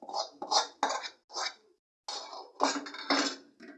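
A metal spoon scraping cooked vegetable curry out of a metal kadhai into a steel bowl: a run of short scrapes and clinks on the metal, with a brief pause about two seconds in.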